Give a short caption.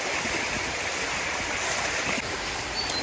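Steady outdoor background noise, an even rushing hiss.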